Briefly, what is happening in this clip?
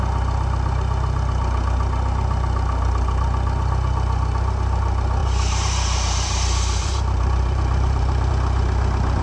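Vintage farm tractor's engine running steadily at low revs.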